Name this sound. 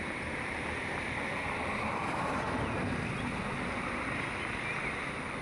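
background noise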